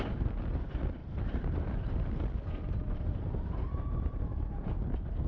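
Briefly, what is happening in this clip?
Wind buffeting the microphone as a steel roller coaster train runs along its track at speed.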